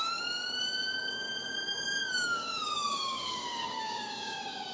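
Ambulance siren wailing as it passes. The pitch jumps up at the start, climbs slowly for about two seconds, falls slowly for nearly three, then jumps up again at the end.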